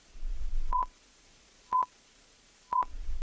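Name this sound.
countdown timer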